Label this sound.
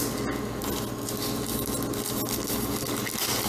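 plastic wrap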